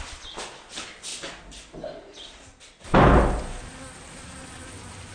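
Light paper rustles and taps, then one loud sudden thump a little past halfway. After the thump a steady high insect drone runs on.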